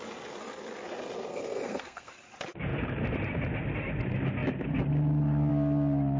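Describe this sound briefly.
Skateboard wheels rolling and sliding on concrete with a few clicks, recorded through the camcorder's own microphone and changing abruptly between clips.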